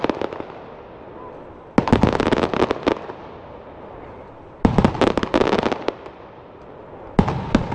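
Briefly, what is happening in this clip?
Aerial fireworks shells bursting with sharp reports, each trailed by crackling.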